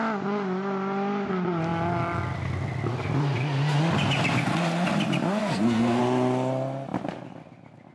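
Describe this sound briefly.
Rally cars passing one at a time at full speed, engines at high revs, the pitch climbing and dropping through gear changes and lifts off the throttle.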